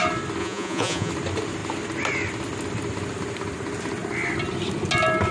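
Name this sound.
animal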